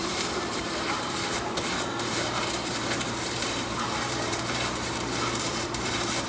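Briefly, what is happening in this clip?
Electric arc welding on a steel dump truck bed: the arc's steady crackling sizzle, with a low steady hum beneath it.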